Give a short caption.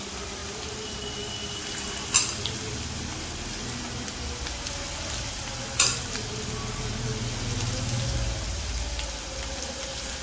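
Batter-coated chicken pieces frying in hot oil in a nonstick kadai: a steady sizzle throughout.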